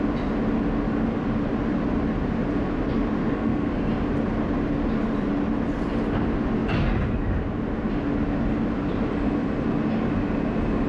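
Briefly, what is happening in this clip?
Inside an R160A subway car.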